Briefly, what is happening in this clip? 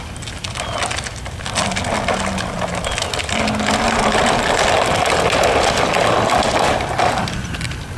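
Hard plastic wheels of a toddler's push tricycle rolling and rattling over asphalt as it is pushed by its parent handle, in two stretches.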